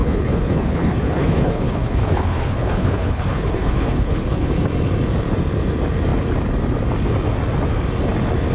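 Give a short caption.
Trail motorcycle engine running steadily while riding, heard from the bike itself, with wind noise on the microphone.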